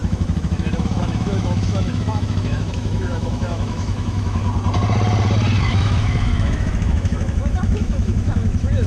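Dirt bike engines running; one dirt bike rides past close by, loudest briefly about four and a half to five and a half seconds in.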